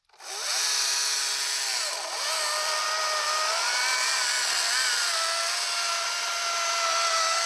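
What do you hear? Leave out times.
Greenworks 40-volt cordless electric chainsaw cutting through a fallen tree trunk: a motor whine with chain rasp, its pitch dipping and recovering as the chain loads up in the wood.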